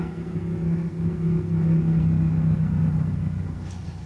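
A quiet, steady low hum inside a car's cabin, easing off near the end.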